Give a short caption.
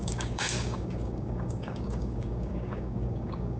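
Close-up eating sounds: chewing crab meat, with a few sharp snaps and clicks as Dungeness crab shell is broken apart by hand.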